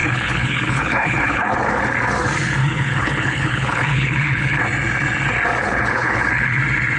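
Espresso machine's steam wand frothing 2% milk in a mug: a steady hiss over a low machine hum, the milk warming and foaming with fine bubbles.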